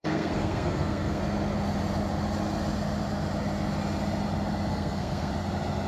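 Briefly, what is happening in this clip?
A John Deere 9800i forage harvester chopping maize alongside tractors hauling silage trailers, heavy diesel engines running steadily under load.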